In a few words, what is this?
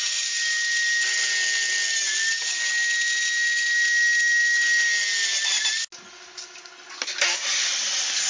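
drill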